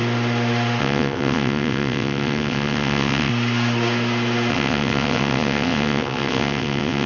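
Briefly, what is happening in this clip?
CNC router spindle running at 12,000 RPM and milling copper sheet with a small carbide router bit: a steady droning hum with several held tones, over a hiss from the cut.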